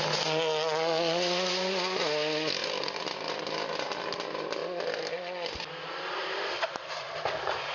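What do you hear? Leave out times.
Rally cars passing at speed on a stage, their engines revving up and falling back through gear changes and lifts.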